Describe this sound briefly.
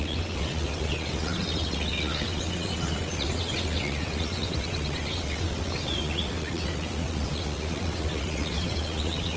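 Outdoor ambience with several songbirds chirping and trilling on and off in the background, over a faint low steady hum.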